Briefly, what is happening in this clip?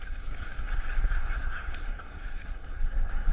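Wind buffeting a helmet-mounted camera's microphone as a mountain bike rolls fast down a dirt forest trail, with tyre noise and rattling over the bumps that swells and fades.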